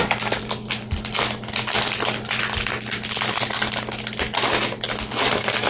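A trading-card pack wrapper being torn open and crinkled by hand: a dense, irregular run of crackles, over a faint steady low hum.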